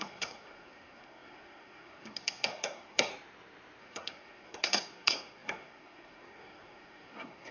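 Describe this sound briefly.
Sparse metal clicks and clinks of a wrench and bolt hardware as a quarter-inch bolt is tightened on a tail-light antenna mount bracket.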